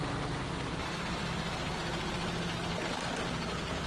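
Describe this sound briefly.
MAN TGA 18.430 truck's diesel engine running steadily at low revs as it moves slowly, hauling a trailer-mounted mobile screening plant.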